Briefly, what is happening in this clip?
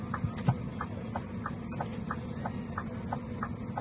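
Low steady rumble of an idling vehicle.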